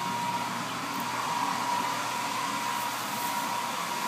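Reef aquarium sump system running: a steady rush of flowing water and equipment noise, with a steady whine underneath.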